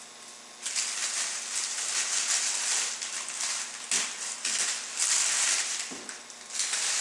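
Metallic foil poofs and tinsel garland sprigs crinkling and rustling as they are handled and pushed into the centerpiece. The rustling comes in stretches, with a few sharper crackles about halfway through.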